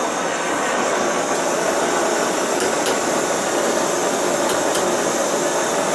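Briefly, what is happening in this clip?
Oxy-fuel gas torch burning with a steady hiss as its flame heats steel rod clamped in a vise.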